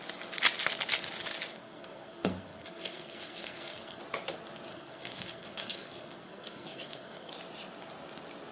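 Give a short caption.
Thin clear plastic bag crinkling and rustling as hands handle it and pull the sticker sheet and leaflet out.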